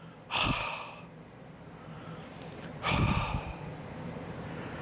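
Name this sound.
breathing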